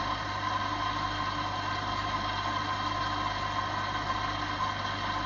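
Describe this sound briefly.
AEG Lavamat Protex front-loading washing machine on a cold jeans wash, its drum tumbling the laundry: a steady motor hum with a faint constant high tone.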